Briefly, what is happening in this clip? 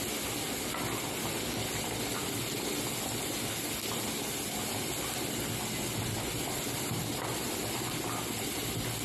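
Minced garlic sizzling steadily in hot oil in a small frying pan as it fries toward golden brown, stirred with a wooden spatula that knocks against the pan a few times.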